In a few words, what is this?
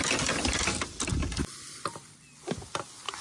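fishing reel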